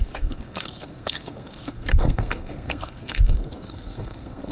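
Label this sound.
chewing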